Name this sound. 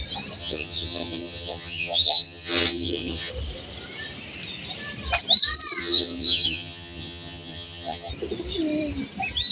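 pigeon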